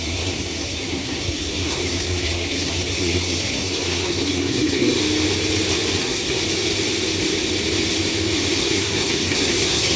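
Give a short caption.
A 2004 Ford Explorer V8 cruising at road speed, heard from a camera mounted on the outside of the vehicle: steady wind and road noise with a faint hum that drifts slightly in pitch.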